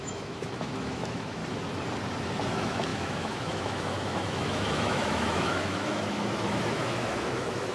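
Heavy city traffic: many vehicle engines and tyres on the road blend into a steady, dense rumble and hiss that swells a little in the middle.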